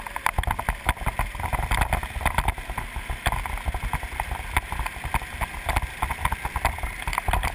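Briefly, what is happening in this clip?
Onboard sound of a racing go-kart at speed: its small engine running hard without let-up, with wind rumbling on the camera microphone.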